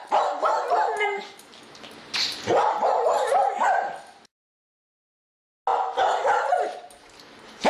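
A dog barking and yipping in short bursts. The sound cuts off to dead silence for about a second and a half, then the same barking starts again.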